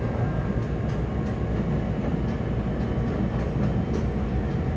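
Yokohama Municipal Subway 4000-series train running through a tunnel, heard inside the car: a steady low rumble of wheels on rail and car body, with a few faint clicks.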